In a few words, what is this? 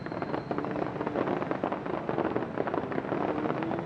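fireworks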